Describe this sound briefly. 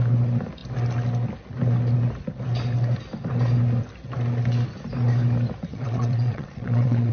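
Wanke Sally semi-automatic washing machine agitating a load.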